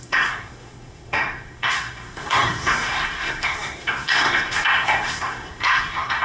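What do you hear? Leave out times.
Red-hot Damascus steel knife blade being quenched in a steel quench tank.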